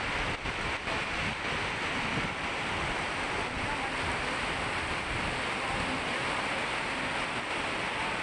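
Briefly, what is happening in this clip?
Heavy storm rain pouring down steadily, a dense, even hiss.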